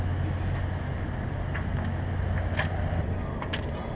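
A steady low mechanical hum, like a running engine, with a few faint, brief clicks scattered through it.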